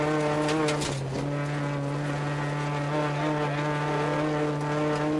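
Dodge Neon rally car's four-cylinder engine running at steady revs, heard from inside the cabin, over a haze of tyre and gravel noise. The engine note breaks briefly about a second in.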